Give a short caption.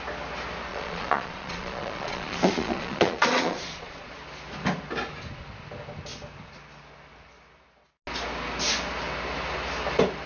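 Scattered knocks, clunks and scrapes of a long wall shelf being handled, lifted and repositioned against a wall, over a steady background hum.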